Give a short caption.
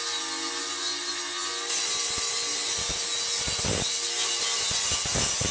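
Handheld angle grinder cutting into a steel bar clamped in a vise, the disc grinding through the metal in several long loud passes with lighter spells between them.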